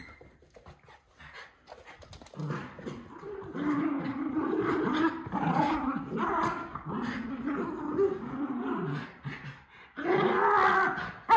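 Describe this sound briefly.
Miniature schnauzers play-growling during rough play.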